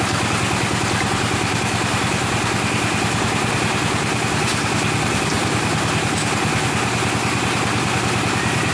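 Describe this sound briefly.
A steady low drone, like a small engine idling, with fine even pulsing and no change in level.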